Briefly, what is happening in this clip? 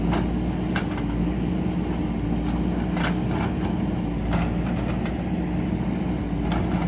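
JCB 3DX backhoe loader's diesel engine running steadily under working load.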